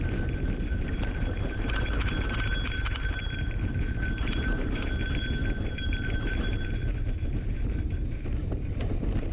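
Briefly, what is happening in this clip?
Mountain bike rolling along a dirt singletrack, with a steady rumble of wind and tyre noise on the bike-mounted camera.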